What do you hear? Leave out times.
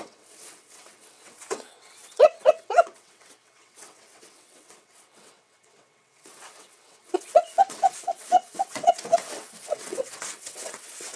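A retriever puppy giving short high-pitched yips in small runs.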